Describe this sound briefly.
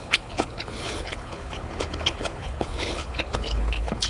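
Close-miked chewing and biting of meat and rice, with many sharp wet mouth clicks and smacks.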